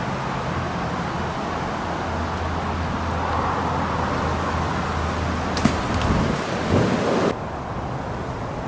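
Wind blowing through pine trees and over the microphone, with a steady low rumble; a single sharp click sounds about five seconds in.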